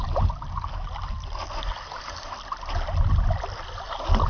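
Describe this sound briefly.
Water gurgling and sloshing over a low, uneven rumble.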